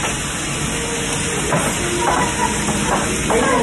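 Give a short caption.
Food sizzling in a frying pan on the stove while it is stirred, with scattered light taps of the utensil against the pan.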